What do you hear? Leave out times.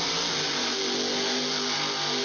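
Grave Digger monster truck's supercharged V8 engine revving hard while the truck spins donuts in the dirt.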